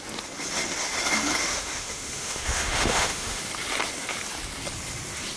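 Skis sliding over snow, a steady hiss with a couple of brief scrapes about two and a half and three and a half seconds in.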